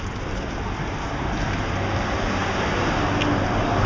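Steady rushing street noise with no clear single event, swelling slightly in the last second.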